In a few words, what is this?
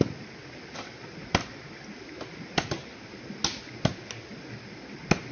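knocking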